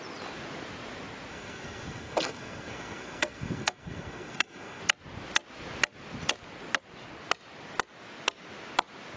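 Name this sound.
striking tool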